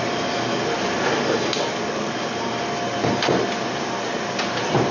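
Steady hum of the room's air handling, with a few light clicks and knocks: one near two seconds in, a pair about three and a half seconds in, and one near the end.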